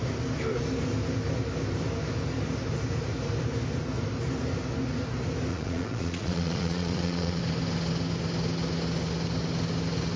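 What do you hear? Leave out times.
A 352 cubic-inch stroker small-block Ford V8 with fuel injection, running on an engine dynamometer.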